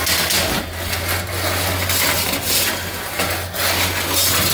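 Steel tape measure blade being fed down through a conduit hole in an electrical panel: light scraping and irregular rattling clicks, over a faint steady low hum.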